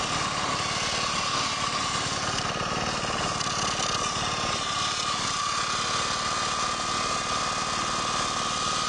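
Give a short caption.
Large circular saw blade on a homemade bench sawmill ripping a squared wooden timber lengthwise, over a steady whine from the spinning blade.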